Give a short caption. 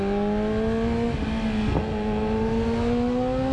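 Kawasaki Z900's inline-four engine through a Yoshimura R-11 full exhaust system with the dB killer (baffle) removed. The loud engine note climbs and falls in pitch in long sweeps several times.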